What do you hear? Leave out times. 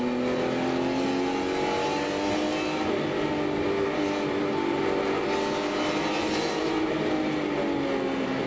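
Supercharged BMW E46 M3's straight-six engine heard from inside the cabin under hard driving at about 4,000 to 6,000 rpm in third and fourth gear.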